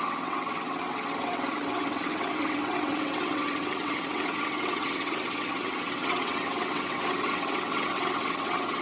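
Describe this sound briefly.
Kitchen towel rewinding machine on a tissue converting line.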